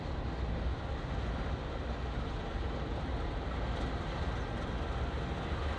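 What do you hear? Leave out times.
Norfolk Southern diesel-electric locomotives approaching at the head of a coal train: a steady low engine rumble.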